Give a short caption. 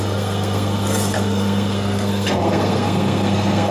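Steady hum of a metal lathe in the shop, with sharp metal-on-metal clinks of a spanner and tooling as a taper mandrel is set up between centres.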